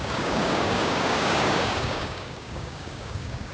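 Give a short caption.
Sea waves breaking on a beach.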